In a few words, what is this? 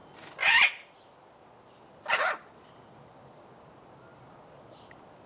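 macaw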